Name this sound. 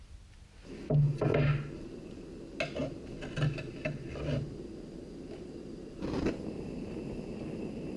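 hammer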